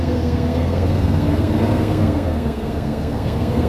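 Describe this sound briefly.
Scania OmniDekka double-decker bus under way, heard inside on the upper deck: a steady low engine drone whose pitch rises and falls as the bus accelerates and changes gear, with a few brief sharper noises over it.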